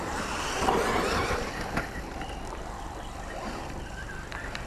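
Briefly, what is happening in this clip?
Radio-controlled off-road buggy driving over rough grass and dirt, its motor rising and falling with the throttle, with several louder bursts as it speeds up.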